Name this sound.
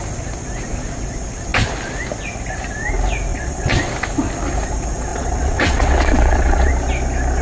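harvesting chisel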